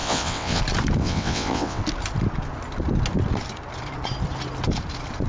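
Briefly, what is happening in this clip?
Irregular clanks and knocks of steel armour and weapons striking in a full-contact bohurt melee, many sharp hits at uneven intervals.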